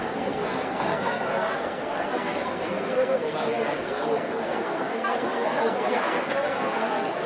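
Dense chatter of a large crowd of guests, many voices talking over one another at a steady level.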